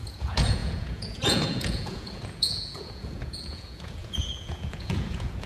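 Pickup basketball game on a wooden gym floor: the ball bounces with sharp thumps and sneakers give short high squeaks on the court, echoing in the hall, with scattered voices.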